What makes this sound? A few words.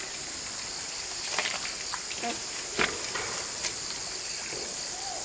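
rooster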